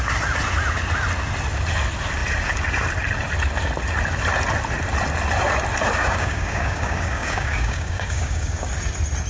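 Off-road power wheelchair tires sloshing and crackling through slush, thin ice and puddles, over a steady low rumble.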